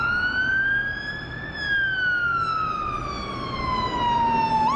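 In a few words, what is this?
siren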